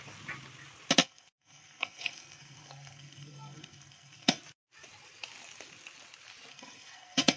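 Slotted metal spoon stirring and turning cooked biryani rice in a metal pot, with a soft scraping and several sharp clinks of the spoon against the pot, two of them close together near the end.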